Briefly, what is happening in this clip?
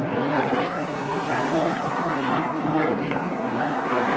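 F-16 fighter jet's engine roaring as it flies past overhead, with a wavering, phasing sound.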